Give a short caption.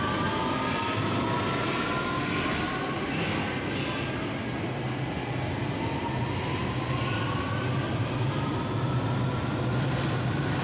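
London Underground 1995-stock Northern line train pulling out of a tube station. Its traction motors whine, rising in pitch in several sweeps as it speeds up, over the steady rumble of the wheels in the tunnel.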